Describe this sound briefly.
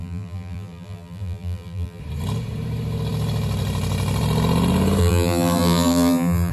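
Car engines revving and accelerating away, the engine note rising in pitch.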